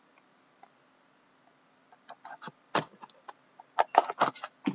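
Scattered sharp clicks and crackles of a hobby knife slitting the plastic shrink wrap on a sealed cardboard card box. They start about two seconds in and get louder and more frequent about four seconds in.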